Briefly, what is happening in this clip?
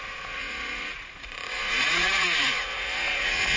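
Derbi Senda moped's engine running as it is ridden.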